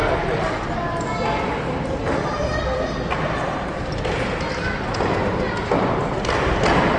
Ocelářská Praha, Česká republika - lezecká stěna BigWall
inside the climbing center
Praha-Praha, Czech Republic, 9 October 2014, 16:15